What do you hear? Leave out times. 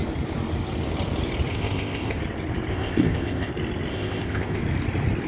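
Ferry's diesel engines running, a steady low rumble with a constant hum.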